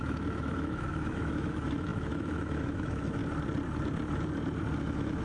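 A small motorboat's engine running steadily, a constant drone with no change in speed.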